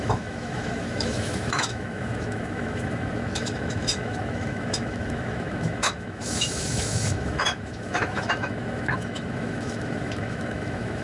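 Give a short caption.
Metal spatula scraping and clinking against a wok as chicken and spice paste are stirred, in irregular strokes over a steady sizzle.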